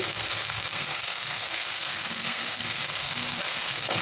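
Grated cassava sizzling steadily in a hot metal pan, with a short tap near the end.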